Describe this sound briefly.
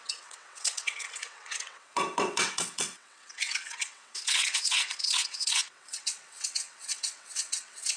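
Kitchen scissors snipping chives into egg in a glass measuring cup, sharp snips and clicks.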